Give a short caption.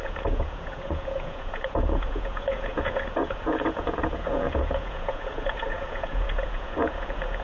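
Underwater ambience picked up by a diver's camera: a faint, steady crackle of many small clicks over a soft water hiss.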